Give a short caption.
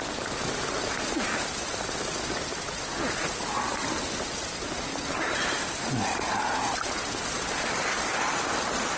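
Intermittent rustling and handling noises from an angler's clothing and ice-fishing tackle as a fish is unhooked and the short ice rod is set back over the hole.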